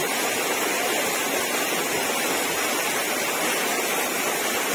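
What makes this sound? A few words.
waterfall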